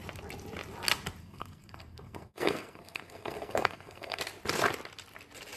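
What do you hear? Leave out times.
Siberian husky chewing and crunching on a frozen raw chicken quarter, with the plastic dog-food bag under it crinkling as it shifts. Irregular crunches and crackles keep coming, broken by a few short gaps.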